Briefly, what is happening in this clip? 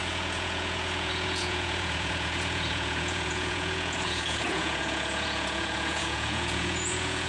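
Sumitomo hydraulic excavator's diesel engine running steadily.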